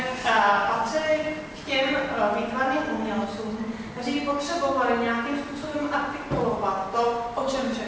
Pasteurova, Ústí nad Labem-Ústí nad Labem-město, Česko - Lecture History of Photograph No.1
Lecture. History of photograph_ No.1 Room 420